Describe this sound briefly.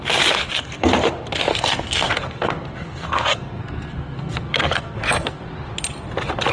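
Handling of small brass plumbing fittings and their plastic bags in a plastic tool organizer: irregular clinks and crinkling rustles.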